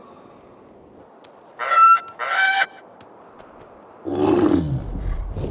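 Two short, pitched flamingo calls about two seconds in, then a louder, deep animal grunt from a hippo that falls in pitch and trails off into a low rumble.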